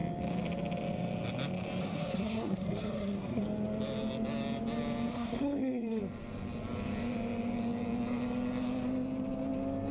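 Kawasaki Ninja ZX25R inline-four with an aftermarket racing exhaust, running under way, heard from the rider's seat. Its pitch holds steady, drops sharply about five and a half seconds in, then climbs slowly as the bike pulls again.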